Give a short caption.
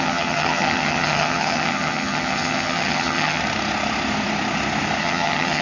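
McDonnell Douglas MD902 Explorer helicopter, a twin-turbine NOTAR type with no tail rotor, running on the ground with its main rotor turning. The turbine and rotor noise is loud and steady, with a few held tones over a constant rush, just before lift-off.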